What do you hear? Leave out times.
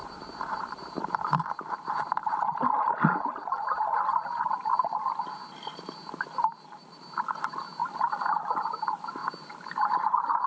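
River water heard underwater, muffled.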